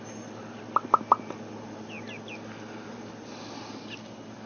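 Young chickens clucking: three quick, short clucks about a second in, then a few faint high chirps.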